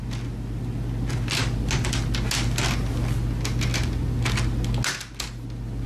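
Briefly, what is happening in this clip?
Plastic screen bezel of an HP Pavilion 15 laptop being pressed onto the display lid, its clips snapping into place in a series of irregular sharp clicks.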